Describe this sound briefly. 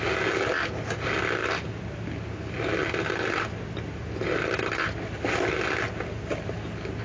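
Close-up mouth sounds of chewing a mouthful of starch.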